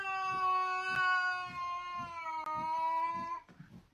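Cat yowling: one long, drawn-out call at a nearly steady pitch that breaks off shortly before the end.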